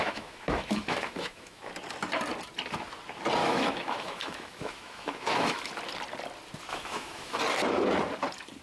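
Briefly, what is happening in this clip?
Hand tools working wet mortar in a plastic tub.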